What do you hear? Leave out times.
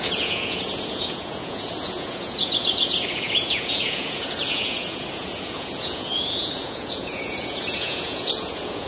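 Several songbirds singing at once: overlapping high whistled phrases, quick downward-sweeping notes and fast trills, one after another.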